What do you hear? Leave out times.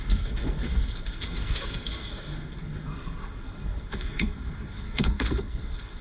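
Flat-tip screwdriver prying a plastic trim cover off a seatbelt's upper anchor: faint scraping.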